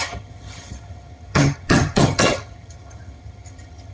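An egg tapped four times in quick succession against the rim of a glass measuring bowl to crack it open.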